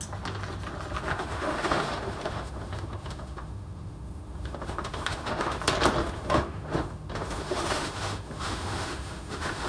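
Fabric of a Palante V2 ultralight backpack rustling and crinkling as the pack's top is pulled open and the gear inside is rummaged through. A few sharp clicks and knocks come in the second half.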